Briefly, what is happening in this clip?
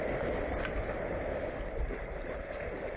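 Small shore-break waves washing around a kayak's bow as it comes in to the beach, with wind rumbling on the microphone.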